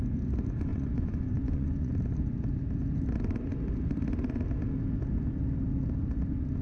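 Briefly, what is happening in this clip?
Off-road vehicle's engine running steadily under way, its pitch shifting slightly now and then.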